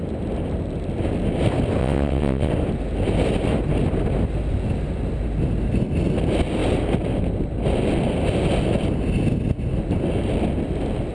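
A car driving on a paved road: a steady rushing of wind on the microphone and tyre noise, with no clear engine note. It grows louder about a second in and eases a little near the end.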